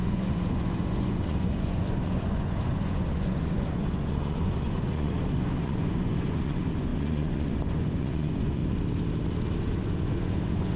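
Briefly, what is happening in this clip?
Harley-Davidson Sportster 1200 Custom's air-cooled V-twin engine running steadily at cruising speed, with wind and road noise.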